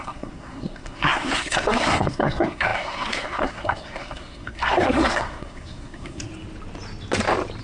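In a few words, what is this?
water splashing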